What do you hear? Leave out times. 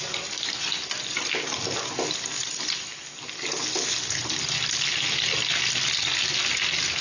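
Potato-and-poha cutlets deep-frying in hot oil in a kadhai over a high gas flame, the oil sizzling and crackling steadily. After a brief dip.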